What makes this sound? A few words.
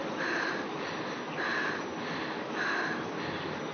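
breathing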